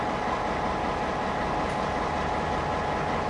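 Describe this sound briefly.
Diesel locomotive running while moving freight cars.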